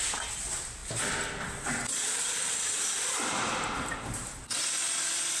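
Ratchet wrench working: scattered clicks, then a long spell of fast rasping about one and a half seconds in and a shorter one about four and a half seconds in.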